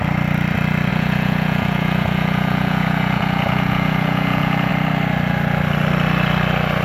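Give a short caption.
1970s Row Buster walk-behind tiller's small gas engine running steadily under load as the tiller works through garden soil to form a row.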